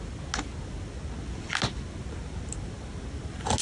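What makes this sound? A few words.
drill pen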